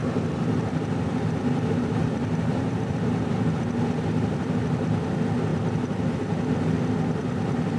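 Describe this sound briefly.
A steady low mechanical hum.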